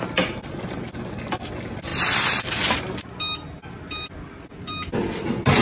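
Electric oven's control panel beeping a few short times as its buttons are pressed to set the bake temperature. Two bursts of louder rushing noise come before and after the beeps.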